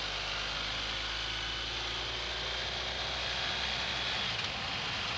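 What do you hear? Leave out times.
BMW R1250 GS Adventure's boxer-twin engine running steadily on the move, mixed with wind rushing over the microphone.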